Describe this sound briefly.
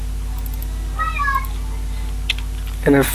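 Steady low hum throughout.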